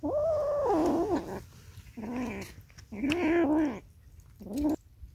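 A cat meowing four times in drawn-out, wavering calls, the first the longest at over a second and the last a short one near the end.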